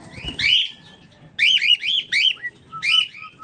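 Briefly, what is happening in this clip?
Cockatiel calling.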